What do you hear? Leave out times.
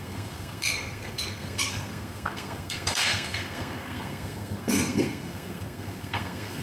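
Scattered clinks, knocks and taps of small hard objects being handled, about ten in all at uneven gaps, a few with a brief high ring.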